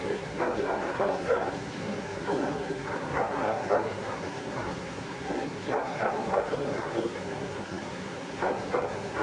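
Many dogs in a shelter kennel block barking over one another, a continuous din of overlapping barks and yips.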